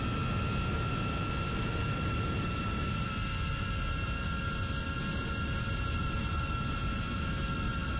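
FPV drone's brushless motors and propellers whining at a steady pitch under throttle, with wind rumbling on the onboard camera's microphone.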